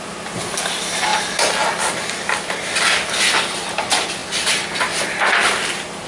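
Pages of a large picture book being turned and handled: faint paper rustles and light taps, starting about half a second in.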